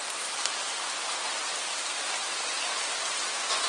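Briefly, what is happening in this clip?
Steady rain falling: an even hiss scattered with sharp ticks of individual drops.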